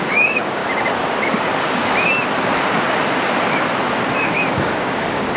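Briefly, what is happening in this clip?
Steady wash of ocean surf, with short, high whistled calls of Black Oystercatchers scattered through it, several coming in quick pairs.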